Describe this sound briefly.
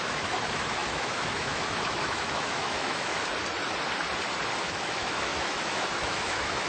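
Heavy rain falling in a steady, dense hiss.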